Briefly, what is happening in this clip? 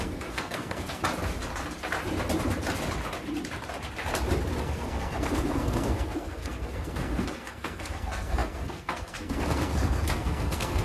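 Flock of racing pigeons cooing steadily, with many sharp clicks of beaks pecking grain from a wooden trough feeder.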